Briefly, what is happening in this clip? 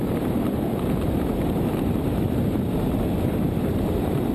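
A nano trike's JPX 320 engine and pusher propeller running steadily in flight, at cruising power.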